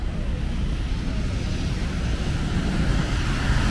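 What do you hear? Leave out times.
Rainy city-street traffic.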